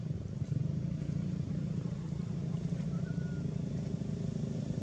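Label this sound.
vehicle engine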